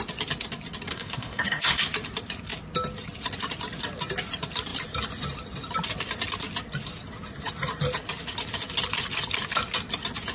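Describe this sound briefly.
Wire balloon whisk beating a thin wet batter in a glass mixing bowl, the wires clicking and tapping rapidly against the glass.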